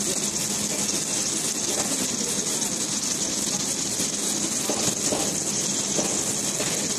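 Submerged arc welding machine running a weld along a steel plate under its flux: a steady hiss.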